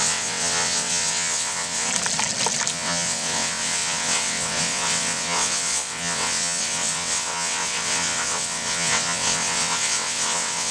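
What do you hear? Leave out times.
Whole turkey deep-frying in a large aluminium pot of hot oil: the oil bubbles and sizzles steadily, a dense crackling hiss.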